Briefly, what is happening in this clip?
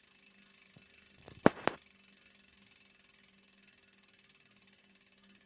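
Campagnolo Shamal Ultra rear hub's freehub ticking as the wheel spins freely, its pawl clicks so fast they run together into a steady buzz that slowly fades as the wheel slows.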